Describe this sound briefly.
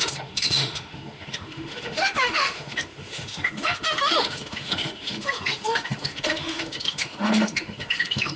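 Scattered light clinks and knocks of a metal spoon and stick against metal cooking pots while jalebis are turned in sugar syrup and lifted out of oil. Indistinct voices, one a child's, come and go in the background.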